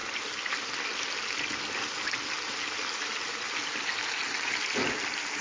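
Meat pieces and chopped onion sizzling steadily in hot oil in a frying pan.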